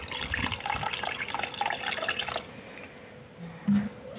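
Water poured from a plastic jug splashing onto washed basmati rice in a bowl, setting the rice to soak. The pouring runs for about two and a half seconds and then stops; a short sharp click comes near the end.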